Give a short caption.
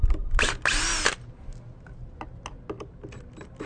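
Cordless drill backing screws out of a wet/dry vacuum's motor head and base seal, in about ten short runs with pauses between. The motor whines briefly at each run, and low knocks come from handling between runs.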